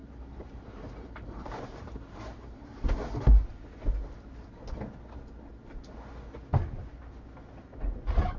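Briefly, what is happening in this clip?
Room tone with a low steady hum and scattered faint clicks and rustles.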